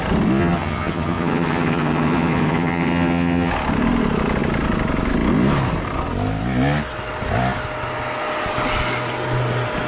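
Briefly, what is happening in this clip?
Sherco 300 enduro motorcycle engine run hard in short, uneven revving bursts as the bike picks its way up a steep trail, with another dirt bike running ahead.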